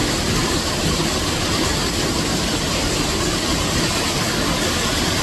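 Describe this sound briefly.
Steady rush of water from a partly frozen waterfall pouring into a rock pool.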